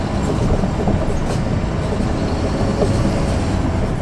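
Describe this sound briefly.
Interior sound of a NABI 40-SFW transit bus, its rear-mounted Caterpillar C13 ACERT diesel and ZF Ecomat automatic transmission heard from the back seat: a steady loud drone that swells and falls off a few times, with a few sharp clicks and knocks.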